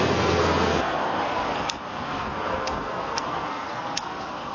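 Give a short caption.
Road traffic passing on a nearby street, a steady hiss of tyres and engines.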